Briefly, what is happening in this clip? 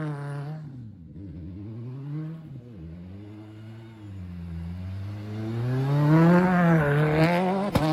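Ford Fiesta WRC rally car's 1.6-litre turbocharged four-cylinder engine revving hard and dropping back through quick gear changes, several times over.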